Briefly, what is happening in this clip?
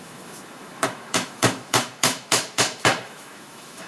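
Hammer driving a glued wooden dowel into a drilled hole in a fir table.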